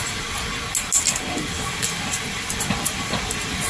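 Small craft scissors snipping frayed cotton string: a few faint, sharp snips, the loudest a quick pair about a second in, over near silence.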